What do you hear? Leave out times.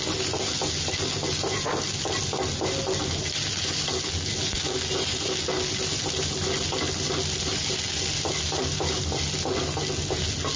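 Dried red chillies and crushed ginger sizzling steadily in hot mustard oil in a kadai, while a wooden spatula stirs and scrapes against the pan in frequent light clicks.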